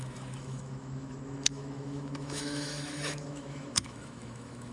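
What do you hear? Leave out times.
A motor drones steadily, its pitch drifting slowly up and down.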